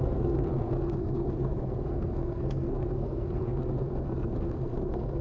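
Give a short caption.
Steady wind rush and rumble of bicycle tyres on a gravel road, picked up by a camera riding on the bike.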